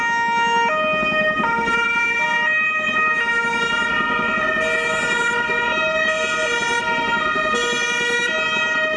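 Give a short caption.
Street noise of a crowd and a vehicle engine.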